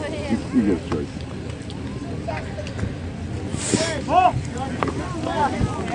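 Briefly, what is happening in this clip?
Distant shouts and calls from lacrosse players and coaches across the field, over steady outdoor background noise.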